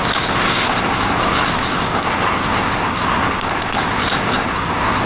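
Crackling rustle of dry dead leaves and clothing close to the microphone, with a few sharp clicks about half a second in and a quick cluster of them around four seconds in.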